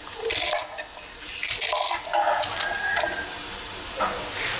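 Chef's knife slicing through crisp green cabbage leaves and knocking on a wooden cutting board, a few separate cuts.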